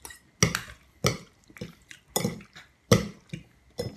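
Two forks clinking and scraping against a ceramic bowl while tossing spaghetti and macaroni in meat sauce: a series of sharp separate clinks, roughly one every half second.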